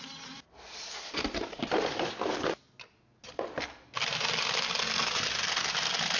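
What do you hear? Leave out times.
Small electric motor and plastic gears of a remote-control toy whirring steadily.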